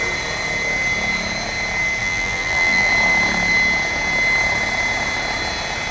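Electric Assault 700 RC helicopter hovering at a low head speed: a steady rotor whir with a constant high-pitched whine, swelling slightly about halfway through.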